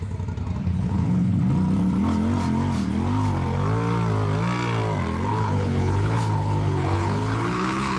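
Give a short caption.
Off-road vehicle engine revving up and down over and over.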